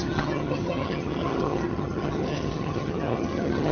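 Indistinct voices of players talking and calling out across the field, over a steady low rumble of wind on the microphone.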